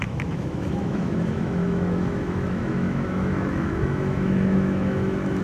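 A few claps right at the start, then an off-screen engine running steadily with a low drone and a few overtones, swelling a little around the middle.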